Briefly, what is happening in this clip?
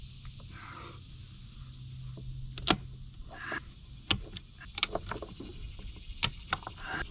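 Scattered clicks, taps and knocks of hand tools and rubber coolant hoses being handled and clamped in a truck's engine bay.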